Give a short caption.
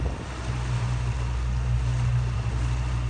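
Motor boat's engine running steadily under way, a continuous low drone.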